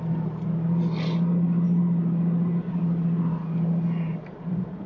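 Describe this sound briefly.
A Jeep driving slowly over a rough dirt track.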